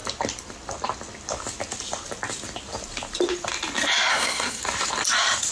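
A person drinking from a plastic bottle, with a series of small gulping and mouth clicks, then two loud, breathy exhales near the end.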